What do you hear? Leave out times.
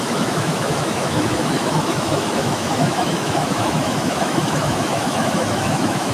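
Waterfall pouring: a steady, loud rush of falling water.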